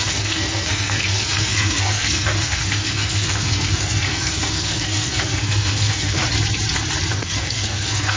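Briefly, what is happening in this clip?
Baby pigeon pieces deep-frying in hot oil, a steady sizzling hiss with scattered crackles and pops. The pieces are fried through and are being lifted out of the oil.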